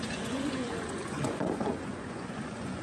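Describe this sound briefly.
Steady outdoor background noise like wind and water.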